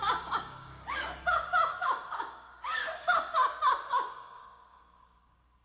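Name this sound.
laughter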